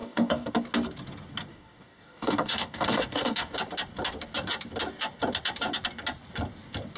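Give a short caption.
Hand crank turning the chain-and-sprocket drive of a small bulldozer, a rapid, uneven clatter of clicks and rattles as the upper body rotates.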